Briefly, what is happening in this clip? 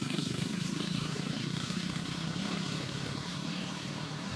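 99cc Coleman single-cylinder mini bike engine running as the bike rides away, first through a bare straight-pipe exhaust, loud and fading with distance.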